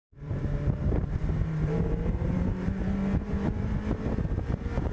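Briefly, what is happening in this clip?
MG TF 160's 1.8 VVC four-cylinder engine heard from inside the car through a 4-into-1 manifold and sports exhaust, accelerating with revs climbing and dropping sharply at several upshifts.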